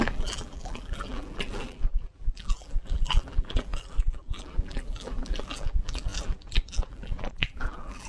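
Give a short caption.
A person biting and chewing spicy Chinese gluten sheets (la pian), close to a clip-on microphone: a dense run of crunching bites and chewing.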